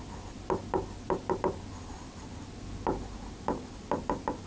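Marker pen writing on a whiteboard: a run of short, quick strokes and taps, pausing for about a second midway before a second run of strokes.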